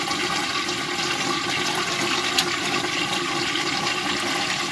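Water running steadily from a newly installed wall-hung urinal's flush valve into its ceramic bowl as the inside is rinsed and wiped by hand, with one light click partway through.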